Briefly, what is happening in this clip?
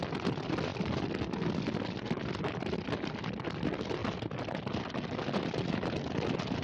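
Steady, loud wind rushing over the microphone, mixed with the running noise of a moving vehicle.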